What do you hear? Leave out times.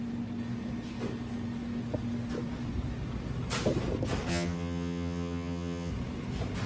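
Steady low hum of kitchen equipment, with scattered light knocks and rustles of plastic wrap and plastic tubs being handled on a plastic cutting board.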